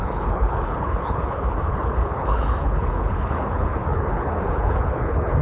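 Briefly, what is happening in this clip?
Wind buffeting the microphone over a steady outdoor hiss.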